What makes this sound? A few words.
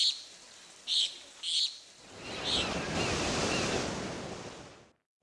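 birds and surf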